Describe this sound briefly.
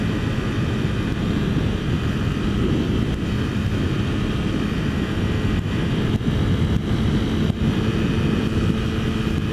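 Honda CBR250R motorcycle engine running at a steady cruise, one even note, with wind and road noise.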